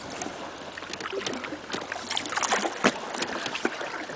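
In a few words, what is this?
water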